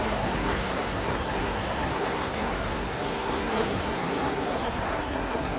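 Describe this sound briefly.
Steady rush of water and air past a moving sightseeing boat, with a faint steady hum underneath.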